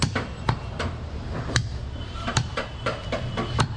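Heavy butcher's knife chopping goat meat on a wooden chopping block: about ten sharp chops at an uneven pace.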